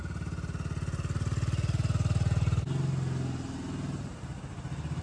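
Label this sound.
motorbike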